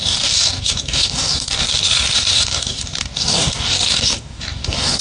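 Small plastic toy airplanes being pushed and rolled across a wooden board by hand: a noisy whirring scrape of their little wheels and gears, with frequent small clicks of plastic knocking.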